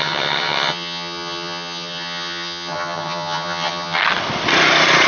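A small motorbike engine idling with a fast, even beat for about a second, then an abrupt cut to quieter roadside sound with a low steady hum. Near the end a louder rush of road noise comes in.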